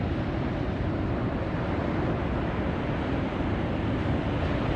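Outboard motors of a boat running hard as it punches out through the surf, a steady dense noise mixed with the wash of breaking waves.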